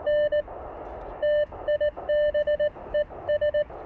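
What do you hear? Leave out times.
Elecraft K1 transceiver's CW sidetone: a steady beep keyed on and off in dots and dashes as Morse code is sent with a paddle, with receiver hiss between the characters. The Morse spells out a reply with the station's location: "RR FB", "QTH Antibes", "at the beach /P", ending with BK.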